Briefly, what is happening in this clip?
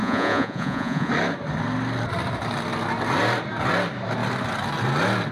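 Monster truck engine revving up and down over and over as the truck drives around, each rev a rise and fall in pitch, with loud rough bursts in between.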